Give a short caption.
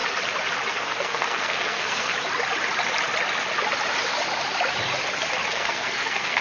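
Shallow creek flowing steadily over stones and pebbles, an even, unbroken babble of water.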